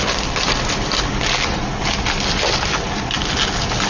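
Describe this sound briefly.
Plastic cling film crinkling in irregular crackles as it is lifted with zucchini ribbons and pressed into a film-lined loaf pan.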